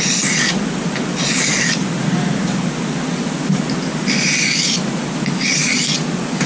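Victorinox Tinker Swiss Army knife blade drawn across a bench sharpening stone: a soft scraping hiss on each stroke, about six strokes roughly a second apart, with a pause in the middle. These are light-pressure finishing passes, just enough pressure for the stone to cut, to refine the edge after the burr has been raised.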